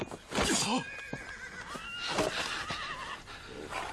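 A horse whinnying, its call a high, wavering, trembling pitch, with two loud sudden rushes of sound, one near the start and one about halfway through.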